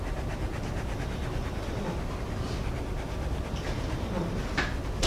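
Fine ground black pepper being shaken from a shaker jar: a faint, steady rustling patter. Two small sharp knocks come near the end.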